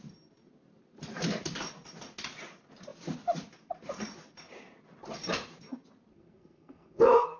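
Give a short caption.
A small dog huffing and snuffling in a run of short breathy bursts at a hole in a concrete floor.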